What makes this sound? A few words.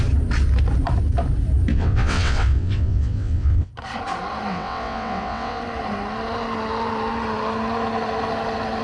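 grinder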